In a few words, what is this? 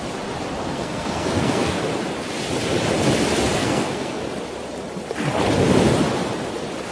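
surf sound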